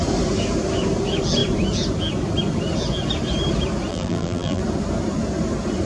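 Boeing 737 MAX's CFM LEAP-1B jet engines running at low power, a steady rumble as the airliner rolls along the runway after landing. Small birds chirp in a quick run of short calls from about a half to three seconds in.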